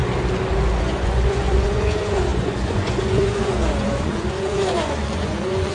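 Low rumble of wind and rolling noise on the microphone of a camera carried on a moving bicycle, with a pitched squeak that rises and falls in arcs about once a second.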